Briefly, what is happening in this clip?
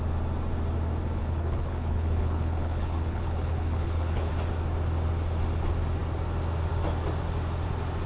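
Kanto Railway KiHa 5000 diesel-hydraulic railcar accelerating from a stop, heard from inside the car. The diesel engine drones low and steady while a fainter whine climbs in pitch as the train gathers speed.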